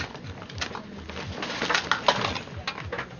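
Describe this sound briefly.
Irregular metallic clinks, knocks and clatter of forestry tools and gear being handled in a truck's load bed.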